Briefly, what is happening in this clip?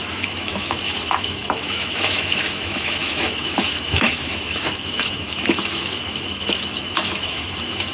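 A spoon stirring thick, wet curd rice in a steel pan.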